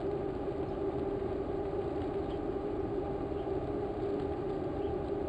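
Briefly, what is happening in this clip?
Steady rushing wind and tyre noise of a bicycle riding at speed.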